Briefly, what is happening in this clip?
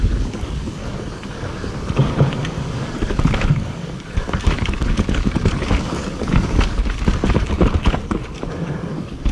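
Mountain bike riding down a dirt singletrack: tyres running over dirt and roots while the bike rattles and clatters in constant irregular knocks.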